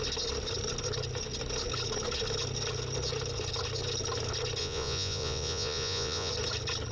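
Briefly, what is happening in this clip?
Polaris RZR RS1 side-by-side's twin-cylinder engine running under way, its pitch dipping and rising with the throttle.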